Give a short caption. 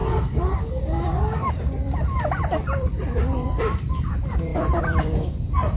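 Farmyard fowl clucking, with many short calls one after another, fairly quiet.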